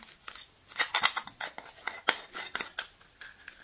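A small plastic cosmetics container of highlighting pearls being handled and turned over: a run of irregular light plastic clicks and taps, a few of them sharper.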